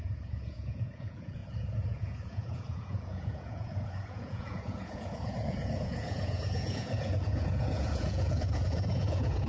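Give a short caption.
Diesel locomotives of a CSX freight train accelerating as they approach, a low engine rumble that grows steadily louder and fuller as the lead unit draws near.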